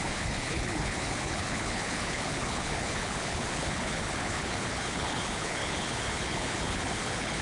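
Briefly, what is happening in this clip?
Rocky river rushing over boulders in white-water rapids: a steady, even rush of water.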